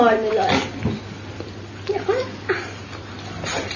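A child's voice making short wordless sounds: one drawn-out sound in the first second, then a couple of faint short ones, and a brief breathy hiss near the end.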